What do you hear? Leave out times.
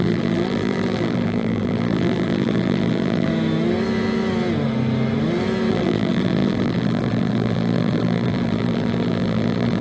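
Kobelco hydraulic excavator running. Its engine note wavers and dips again and again as the machine is worked.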